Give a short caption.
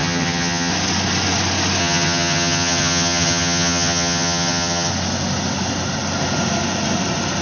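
Kubota DC68 combine harvester's 68 hp diesel engine running steadily with a deep hum while it cuts rice, growing louder as the machine comes closer.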